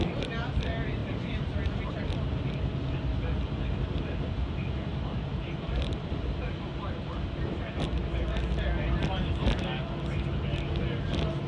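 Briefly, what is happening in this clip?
Cabin noise of a moving Walt Disney World Mark VI monorail: a steady low rumble from the running train, with indistinct passenger chatter over it.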